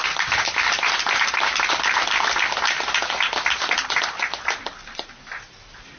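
Applause from a small group of people, a patter of separate claps that starts just after the beginning, builds up, then thins out and dies away about a second before the end.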